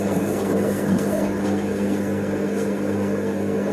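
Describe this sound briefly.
Siemens IQ1430 front-loading washing machine washing a full load: the drum tumbles the laundry with water sloshing over a steady motor hum.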